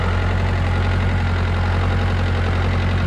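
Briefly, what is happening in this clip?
Small wheeled tractor's diesel engine running steadily as it drives through mud.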